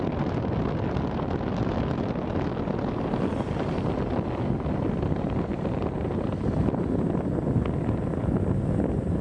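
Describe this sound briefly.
Motorbike riding along with its engine running, heard under heavy, steady wind buffeting on the microphone.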